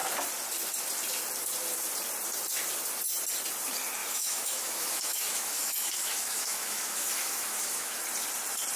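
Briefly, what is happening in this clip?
Pistons and a steel piston ring compressor tool clinking and clattering as they are handled in a box.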